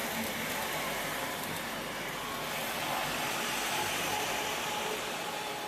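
Steady city-centre street noise of road traffic, with a double-decker bus passing close by.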